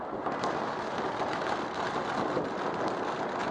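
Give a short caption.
Many distant firecrackers going off at once: a dense, unbroken crackle of sharp pops.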